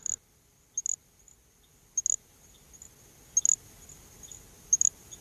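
Little grass frog calling: very high-pitched, insect-like chirps in quick pairs, six pairs about a second apart, over a faint steady high trill.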